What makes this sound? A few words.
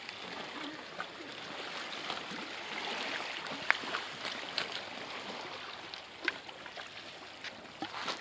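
sea waves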